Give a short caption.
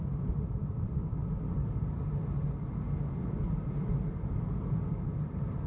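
Car on the move: a steady low rumble of engine and road noise, unchanging throughout.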